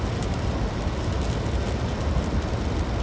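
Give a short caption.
Steady low rumble of a car driving on the highway, with faint scattered ticks over it.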